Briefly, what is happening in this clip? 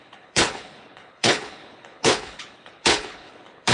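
Zastava M85 PAP 10-inch AK pistol in 5.56, fitted with a KNS adjustable gas piston, firing semi-automatic at a steady pace.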